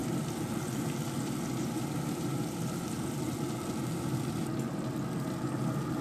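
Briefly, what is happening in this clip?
Steady mechanical running noise at an even pace, strongest in the low range.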